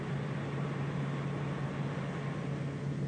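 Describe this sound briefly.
Propeller airliner engines droning steadily in flight, a constant low hum with a rush of noise over it.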